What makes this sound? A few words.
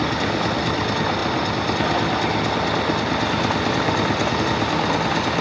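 milling machine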